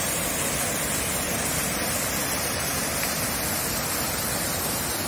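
Muddy river in spate rushing through rocky rapids below a concrete weir, with water gushing out of outlet pipes in the weir: a steady, unbroken rushing.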